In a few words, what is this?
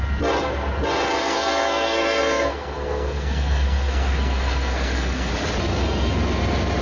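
train horn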